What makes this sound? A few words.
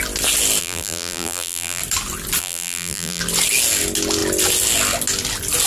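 water pump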